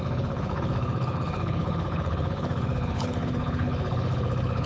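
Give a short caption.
A small engine running steadily with a fast, even pulse, and a few light clicks or knocks over it.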